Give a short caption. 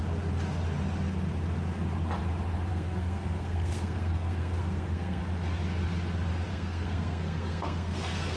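Steady low droning hum of kitchen machinery.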